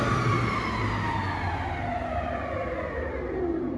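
Martin T25 spindle moulder's spindle and motor running down after switch-off: a whine of several tones falls steadily in pitch and fades over the four seconds.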